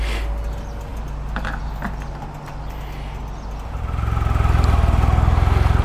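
Petrol filling a motorcycle's tank from a pump nozzle, with a few sharp clicks from the nozzle over a steady low hum. A little over three and a half seconds in, the Triumph motorcycle's engine comes in much louder and runs steadily.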